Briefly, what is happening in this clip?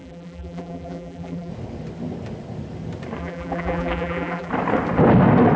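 Thunder rolling during a thunderstorm, with rain falling.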